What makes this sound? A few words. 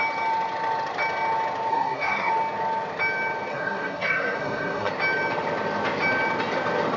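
crossing bell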